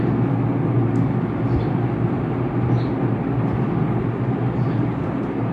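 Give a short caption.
Steady low background rumble.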